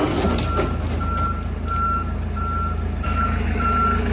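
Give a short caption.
Forklift engine running.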